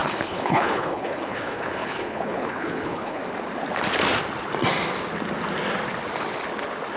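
Shallow stream running over a rocky bed, a steady rush of water, with a brief whoosh a little before four and a half seconds in and a couple of short sharp clicks.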